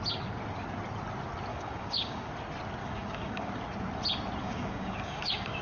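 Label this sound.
songbird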